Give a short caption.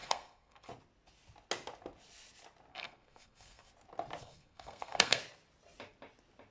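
Plastic back panel of an Acer Aspire C24 all-in-one PC being fitted back onto the chassis and pressed into place by hand: clusters of clicks, knocks and scraping.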